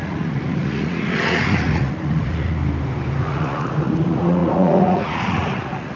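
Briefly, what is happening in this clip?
Slow stream of cars passing close by, their engines running steadily.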